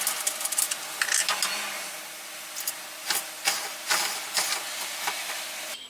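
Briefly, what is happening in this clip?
Steel parts of a bearing separator and puller clinking and rattling as they are handled and fitted together around a motor shaft: irregular sharp metallic clicks and clatters.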